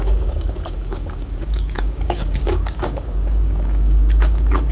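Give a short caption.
Close-miked biting and chewing of glazed pork belly.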